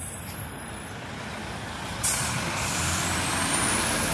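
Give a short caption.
Heavy lorries passing on a town road: diesel engines running and tyre noise.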